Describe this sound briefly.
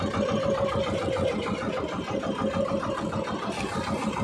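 Small fishing boat's engine running steadily, with a fast, even firing rhythm and a steady drone.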